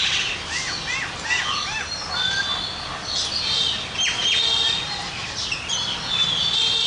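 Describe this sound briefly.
Several birds chirping and calling throughout.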